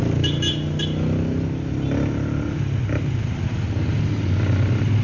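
Carrier inverter air conditioner's outdoor unit running with a steady low hum, its compressor now running continuously without tripping off after the faulty ambient sensor and condenser sensor behind the P4 and P8 errors were replaced. Three short high chirps sound about half a second in.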